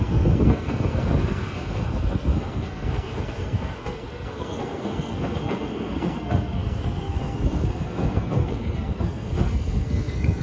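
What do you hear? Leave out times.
A JR West 223 series electric train pulls into a platform.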